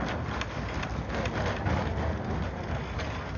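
Ride noise of a carriage of La Trochita, the 750 mm narrow-gauge steam train, rolling along the track: a steady low rumble with irregular rattles and knocks.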